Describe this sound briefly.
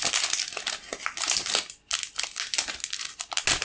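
Foil trading-card booster pack crinkling as it is torn open and the cards are pulled out.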